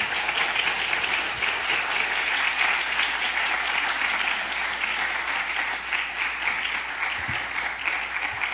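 Lecture-hall audience applauding at the end of a talk, a dense clapping that fades out near the end.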